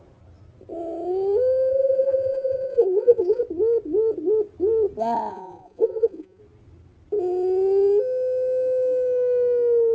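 Puter pelung dove (Barbary dove) calling. A short note comes first, then a long held coo. A quick run of about seven wavering pulses follows, and then a second long coo that steps down in pitch near the end.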